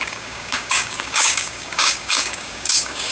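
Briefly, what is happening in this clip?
A person biting and chewing spicy seafood papaya salad with shrimp, squid and crab.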